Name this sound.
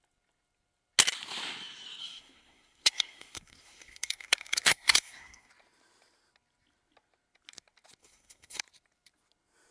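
rifle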